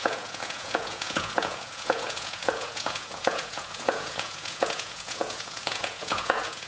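Chef's knife cutting a red bell pepper into strips on a plastic cutting board, sharp strokes about twice a second. Underneath is the steady sizzle of pork loin steak frying in a hot pan.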